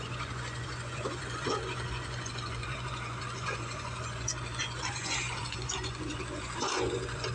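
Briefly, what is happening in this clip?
Excavator loading earth into a tractor trolley: diesel engines run with a steady low hum, under scattered clanks and knocks from the bucket and the dumped soil.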